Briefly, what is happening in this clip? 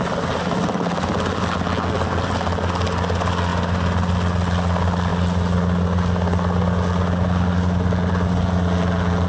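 Robinson R22 light helicopter hovering low, its rotor and piston engine running steadily with a deep hum under the rush of rotor downwash, easing slightly as it moves slowly away.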